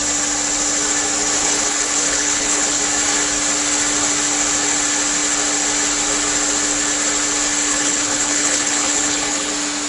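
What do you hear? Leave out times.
Kasto Kastotec AC 3 metal-cutting band saw running, a steady machine hum with one constant low-mid tone over even noise.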